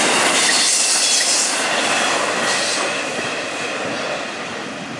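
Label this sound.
freight train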